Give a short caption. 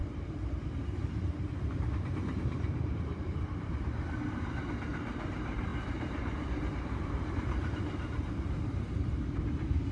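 Freight train passing at speed.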